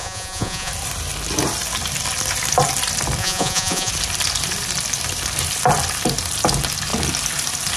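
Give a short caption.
Chunks of onion and red pepper sizzling in hot oil in a non-stick frying pan, stirred with a wooden spatula that knocks sharply against the pan now and then.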